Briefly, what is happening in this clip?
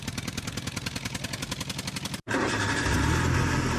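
Engine running with a rapid steady pulse.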